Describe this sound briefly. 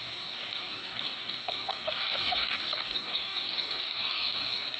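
Sugar gliders in a fleece pouch making scattered soft clicks and a few brief squeaky chirps over a steady hiss.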